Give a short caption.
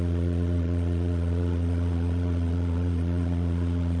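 Light aircraft's engine and propeller droning steadily in flight, heard inside the cockpit.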